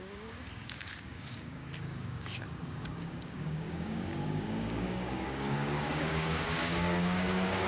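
A motor vehicle approaching on the road, its engine growing steadily louder throughout.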